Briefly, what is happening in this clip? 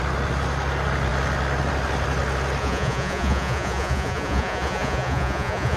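A truck engine running steadily under load, a constant low drone with no sharp knocks or pauses.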